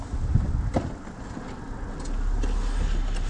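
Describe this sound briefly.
Handling noise from unpacking a new engine air filter from its cardboard box: a busy run of clicks, rustles and knocks.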